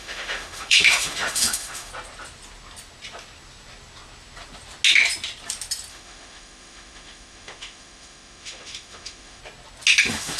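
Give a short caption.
A dog panting and whimpering.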